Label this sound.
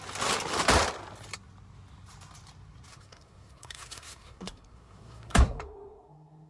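car trunk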